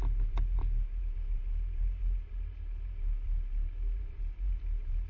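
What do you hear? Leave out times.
Wind buffeting the microphone of a camera hung from crane rigging: a heavy, uneven low rumble.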